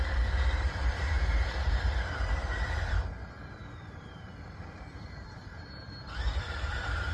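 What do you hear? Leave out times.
Radio-controlled DXR2 bulldozer running on gravel: a motor whine with a low rumble that rises and falls in pitch as it works.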